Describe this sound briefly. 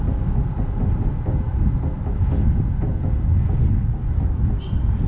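Open-top Moke car driving along: a steady, loud low rumble of engine and road noise, with wind across the roof-mounted camera's microphone.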